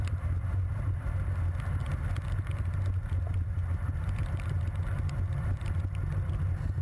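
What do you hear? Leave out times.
Loud, steady low rumble of wind and road vibration on a handlebar-mounted camera's microphone as a road bike is ridden on rain-soaked tarmac, with a fainter hiss of wet tyres and spray over it.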